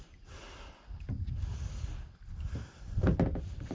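Wind rumbling on an outdoor microphone, with a few short bursts of hiss and a brief low voice-like sound about three seconds in.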